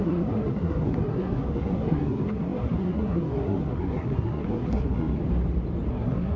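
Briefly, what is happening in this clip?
Steady cabin roar of an Airbus A320 on final approach, heard from a window seat: engine noise and airflow, with a faint steady hum underneath.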